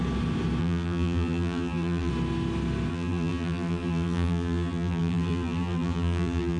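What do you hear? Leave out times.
Excavator's diesel engine running steadily at working speed as the bucket digs a trench, heard from inside the cab.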